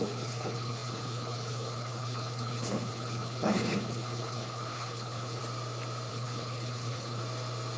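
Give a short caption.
Steady low electrical hum with fan-like noise from the running induction melting system and its power supply.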